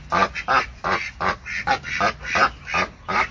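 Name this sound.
chicken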